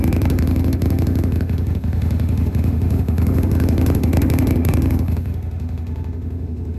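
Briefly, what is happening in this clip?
Air-cooled motorcycle engine running, heard close to the exhaust.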